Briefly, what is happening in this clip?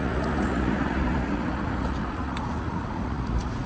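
A car passing on the street.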